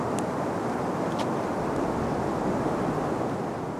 Lithuania, at river Sventoji, cracking of thin ice
thin ice cracking at the river in a windy forest rustle